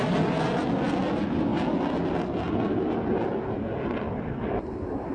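Loud jet noise from a low-flying fighter jet, a dense steady rush that turns abruptly duller about four and a half seconds in.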